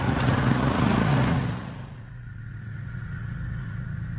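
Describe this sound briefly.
ATV engine running while the quad wades through deep creek water.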